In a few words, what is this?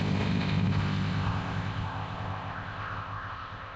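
jet engine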